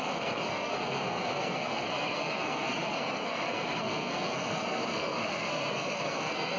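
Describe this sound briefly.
Loud, steady rush of water.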